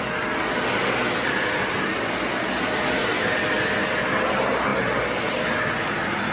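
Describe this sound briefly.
Dyson Ball Animal 2 upright vacuum cleaner running steadily as it is pushed back and forth over a rug and a wood floor: a constant rush of air with a faint steady whine through it.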